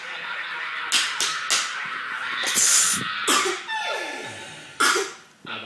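A toddler's hands slapping on a tiled floor, a handful of sharp smacks, with a voice sliding down in pitch about four seconds in.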